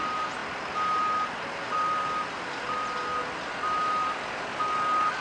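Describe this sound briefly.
A vehicle's reversing alarm beeping.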